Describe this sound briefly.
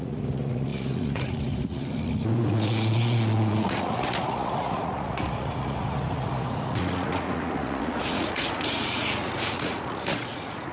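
BMX bike riding on concrete: tyres rolling and scraping, with several sharp clacks from the bike.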